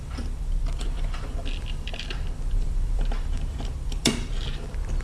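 Small, irregular clicks and taps of a precision screwdriver and fingertips working at the circuit board and plastic housing of an opened Sonoff NSPanel Pro, with one sharper click about four and a half seconds in, over a low steady hum.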